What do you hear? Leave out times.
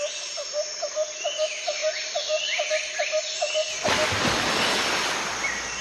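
Several wild birds calling over a steady high insect drone: a quick run of short repeated notes, downward-slurred whistles, and a lower rapid chirping series.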